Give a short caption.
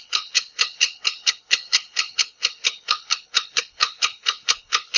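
Steady, even ticking.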